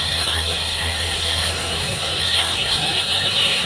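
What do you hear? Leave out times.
Stone pestle grinding and knocking in a stone molcajete, crushing roasted chiles with garlic and salt, heard as scattered short clicks. Under it runs a steady low mechanical hum, the loudest sound throughout.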